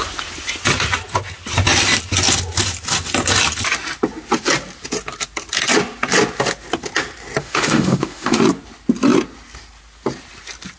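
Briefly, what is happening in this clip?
Old bitumen sound-deadening mat and rust being scraped and torn off a Volkswagen Golf Mk2's steel floor pan.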